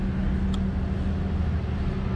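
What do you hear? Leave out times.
Heavy road-construction machinery running.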